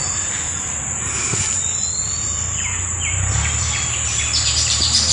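Garden ambience: insects trilling in one steady high tone, with a few short bird chirps from about two and a half to four and a half seconds in, over a low steady hum. It cuts off abruptly just before the end.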